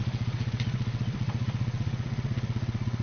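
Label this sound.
ATV engine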